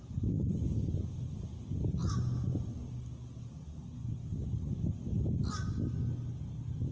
Sound effects > Animals
fish crow field recording bird caw
Strange bird noise from the Fish Crow.
bird, caw, birdsong